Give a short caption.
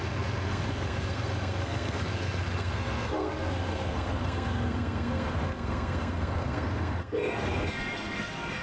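Amtrak California passenger train running past on street-running track, its diesel locomotive sounding several horn blasts, a long one first and shorter ones later, over a steady low engine rumble.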